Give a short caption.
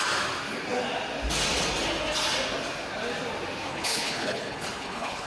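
Plate-loaded leg press machine clanking as the weighted sled moves, with a few sharp metal clanks.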